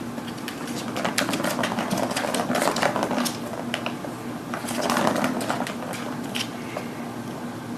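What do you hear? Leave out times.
Plastic ball rattling and clicking around the plastic channel of a Bergan Turbo Track cat toy as a kitten bats at it: two spells of rapid clicking.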